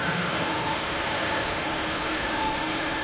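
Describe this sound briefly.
Triumph 900 Premium band sawmill with a 15 kW electric drive running loudly and steadily as its saw head travels along a log, sawing it: a mechanical hum and hiss with a few fixed tones.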